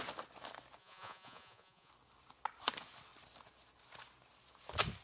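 Footsteps through the forest floor, irregular steps with a sharp click about three seconds in and a heavier thump near the end.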